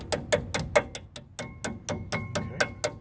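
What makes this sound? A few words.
hammer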